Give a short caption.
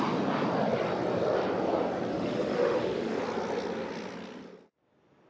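Gulfstream G150 business jet's turbofans running loud as it passes, a steady rushing roar with a high whine that slowly drops in pitch.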